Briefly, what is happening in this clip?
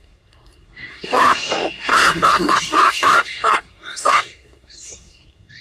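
Macaque calls.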